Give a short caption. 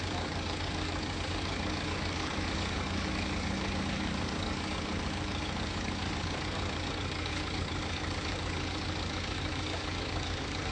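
Truck engine idling steadily, a low even hum.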